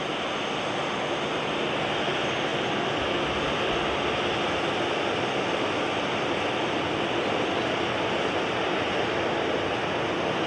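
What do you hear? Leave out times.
Boeing 737-800's CFM56 jet engines at taxi thrust: a steady hiss with a faint high whine, holding an even level throughout.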